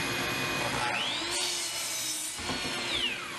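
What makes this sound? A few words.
power tool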